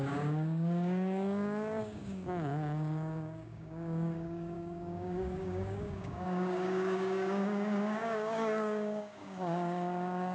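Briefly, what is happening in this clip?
Škoda 130L rally car's engine driven hard, its revs climbing through the gears, dropping back and pulling up again over and over.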